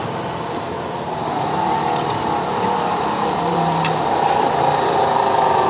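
Road traffic: a motor vehicle's engine running close by, getting louder over the second half.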